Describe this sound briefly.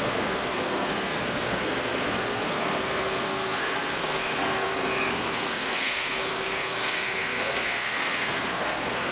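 Multi-tasking CNC lathe running, a steady loud hiss and hum of machinery and coolant.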